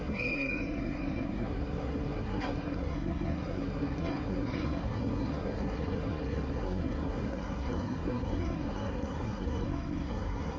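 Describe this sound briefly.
JR Freight EH500 twin-unit electric locomotive hauling a container freight train slowly past.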